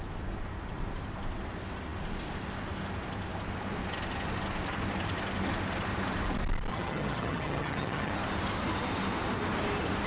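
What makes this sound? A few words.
diesel locomotive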